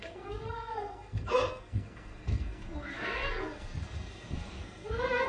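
A toddler's wordless vocalizing: drawn-out calls that slide up and down in pitch, a few times. A sharp knock comes a little over a second in, with soft thumps around it.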